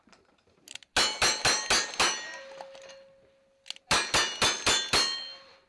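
Ten gunshots in two fast strings of five, about a quarter-second apart with a short pause between the strings, each followed by steel targets clanging and ringing on. A short falling voice-like sound comes near the end.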